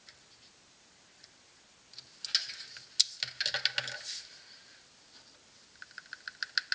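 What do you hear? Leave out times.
Handling of multimeter test probes and small camera batteries on a wooden table.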